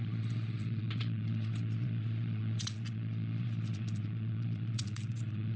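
Small sharp clicks and taps as the waste bits are pushed out of a die-cut cardboard rat-line piece: a pair of clicks about three seconds in and two more about five seconds in, with fainter ticks between. A steady low hum runs under it all.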